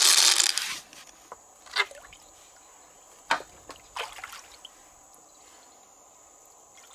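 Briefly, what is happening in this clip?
Pearls clicking against one another and against the mussel shell as hands handle them, mixed with water splashing and dripping as they are rinsed.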